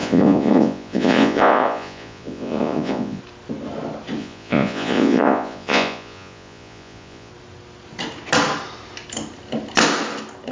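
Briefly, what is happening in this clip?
Pneumatic nail gun firing nails into wooden boards.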